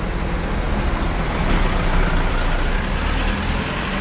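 Outdoor city ambience: a steady low rumble of traffic with road hiss, swelling slightly toward the middle and easing off.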